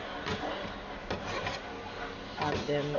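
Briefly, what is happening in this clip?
Rubbing and scraping at a nearly empty mayonnaise jar as the last of it is worked out, with a few sharp clicks and knocks of the jar being handled.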